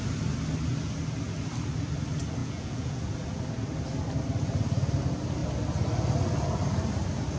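Steady low rumble of outdoor background noise, with no distinct calls or knocks standing out.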